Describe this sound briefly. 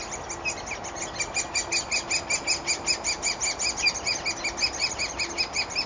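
Great spotted woodpecker nestlings begging from inside the tree hole while an adult feeds them.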